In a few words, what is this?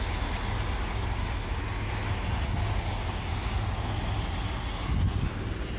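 car door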